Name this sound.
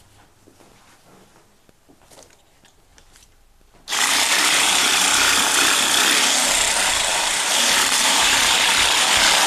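massage gun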